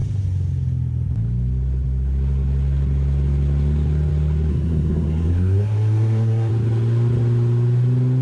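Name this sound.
car engine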